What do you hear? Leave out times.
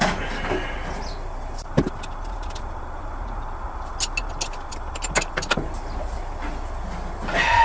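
Scattered clicks and a few light knocks of metal fittings and tools being handled as the fuel line is connected back onto an oil boiler's burner.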